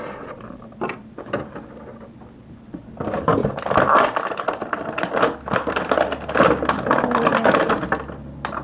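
Clear plastic bag crinkling and crackling as an action figure is worked out of it: a few scattered crackles at first, then dense crackling from about two and a half seconds in until near the end.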